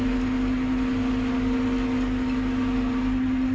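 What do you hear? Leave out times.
Forage harvester running under load while cutting maize for silage, heard from inside the cab: a steady mechanical drone with a strong hum.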